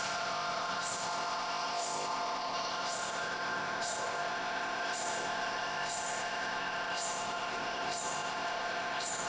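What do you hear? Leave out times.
Forging machine running: a steady whine made of several high tones.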